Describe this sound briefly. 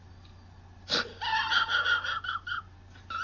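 A high-pitched whimpering whine in two stretches.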